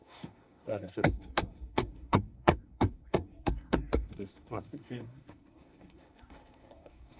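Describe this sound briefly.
Plastic interior trim panel of a van being pressed back onto its clips and pegs.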